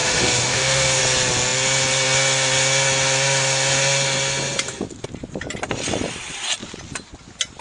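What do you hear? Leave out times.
Chainsaw mounted in an Alaskan chainsaw mill, running at steady full throttle while ripping lengthwise through a log.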